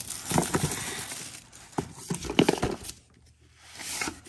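Plastic shrink wrap crinkling as it comes off a cardboard trading-card box, then several knocks and taps as the box is turned and set down, and a soft swish of the lid sliding up off the box.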